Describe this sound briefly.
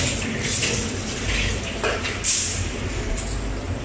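Metal spatula scraping and knocking against a metal wok as crab pieces in thick sauce are stirred.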